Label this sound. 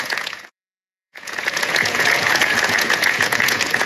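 crowd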